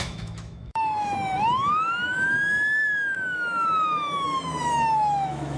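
Fire engine siren wailing: it starts about a second in, sweeps up in pitch, falls slowly, then begins to rise again near the end, over a low rumble.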